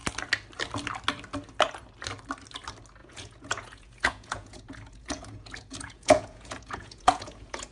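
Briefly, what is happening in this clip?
Clear slime being squeezed, stretched and pressed by hands.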